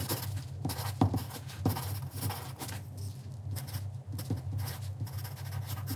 Writing with pencil
draw, drawing, paper, pen, pencil, scribble, scribbling, write, writing